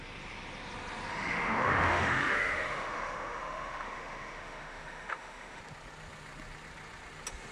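A vehicle passing on the road: its tyre and engine noise swells and fades about one and a half seconds in, over steady outdoor background noise.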